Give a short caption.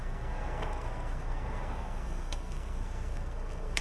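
Paper instruction sheet rustling and crackling as it is handled and turned over.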